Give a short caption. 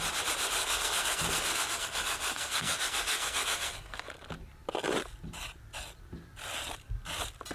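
Coarsely ground roasted wheat rustling and hissing as it is shaken in a bamboo winnowing basket (chhaj), sifting out the coarse pieces and husks.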